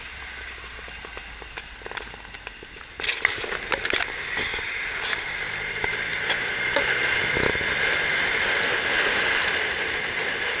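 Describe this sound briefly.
Steady hiss of wind and road noise on a camera mounted outside a moving car, with no engine note coming through.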